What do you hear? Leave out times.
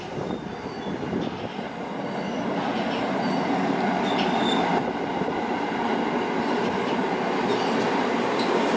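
JR West 221 series electric train running along the platform, with wheels clattering on the rails.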